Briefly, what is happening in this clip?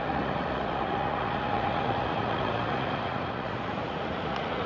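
Steady drone of a large container ship underway close by, its engine noise and the wash of water mixed into an even background.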